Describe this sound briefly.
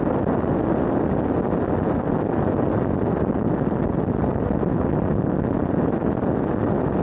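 Steady rush of wind on the microphone of a camera mounted on a Suzuki GSX-R750 riding at highway speed, with the bike's engine and tyre noise mixed in.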